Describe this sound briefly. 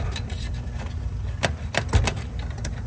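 Small clicks and rattles of wires and spade terminals being handled at a heat pump's contactor and capacitor.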